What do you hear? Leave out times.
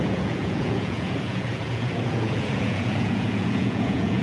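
Wind and rushing water on a Leopard 45 sailing catamaran beating upwind in about 25 knots of wind.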